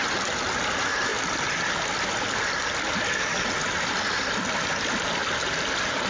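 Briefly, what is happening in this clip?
Shallow creek water running steadily while a plastic gold pan is swirled and dipped in it, the water washing and sloshing over the pan's rim.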